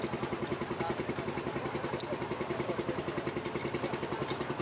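Old steam engine running, its working parts keeping up a fast, even mechanical beat.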